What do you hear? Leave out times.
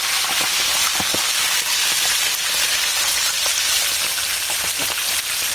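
Milkfish deep-frying in a wok of hot oil: a steady sizzle with sharp crackles scattered through it.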